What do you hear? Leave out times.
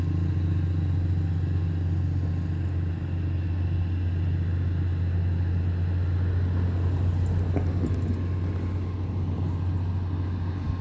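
Diesel engine of an XCMG GR165 motor grader idling steadily at close range.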